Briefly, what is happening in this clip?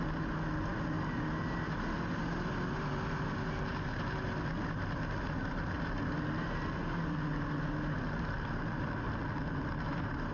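Engine running steadily and loudly.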